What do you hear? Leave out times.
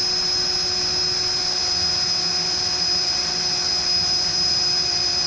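Cordless drill driving a 1/4-20 combination drill-tap bit into the steel Jeep frame.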